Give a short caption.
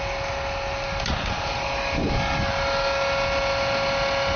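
The gasifier's small electric startup fan whines steadily on one pitch.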